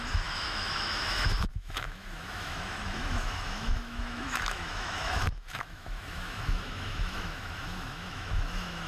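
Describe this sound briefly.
Personal watercraft engine running hard, its pitch rising and falling as the craft rides over waves, under heavy wind and spray noise on the helmet-mounted camera.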